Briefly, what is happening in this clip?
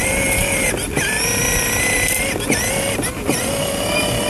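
Electric motor and plastic gearbox of a 6V Power Wheels ride-on quad whining steadily under way. It cuts out briefly several times, with a click, and rises in pitch each time it picks up speed again.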